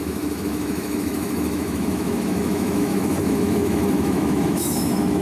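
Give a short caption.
Passenger express train hauled by an electric locomotive passing close by on the adjacent track.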